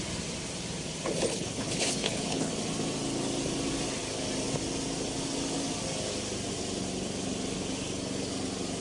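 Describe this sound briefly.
Small motorbike engine running steadily at low speed.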